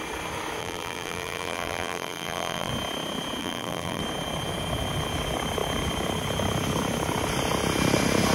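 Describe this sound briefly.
Protos 770X Evo electric RC helicopter running at steady headspeed.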